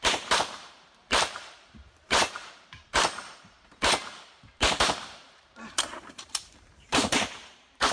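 A string of about thirteen gunshots fired at an irregular pace with short gaps, several of them quick pairs of shots, during a practical-shooting stage.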